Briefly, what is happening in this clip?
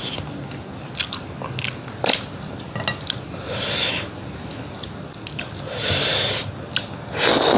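Close-miked chewing of rice and fish curry eaten by hand: wet mouth clicks and smacks scattered through, with a few longer, noisier mouth sounds.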